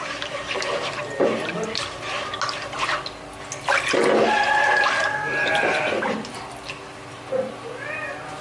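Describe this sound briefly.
Water poured from a stream into a nonstick wok over ground spice paste, splashing and sloshing as a spatula stirs and scrapes through it.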